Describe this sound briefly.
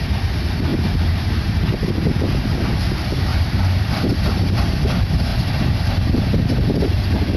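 A freight train of flatcars heavily loaded with tanks and military vehicles rolling past close by. Its steel wheels give a steady, loud rumble on the rails, with scattered clicks.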